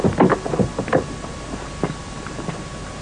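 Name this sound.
car door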